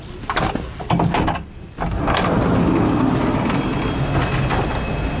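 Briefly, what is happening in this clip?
Cabin balcony sliding glass door: a few sharp clicks and knocks from the latch and handle.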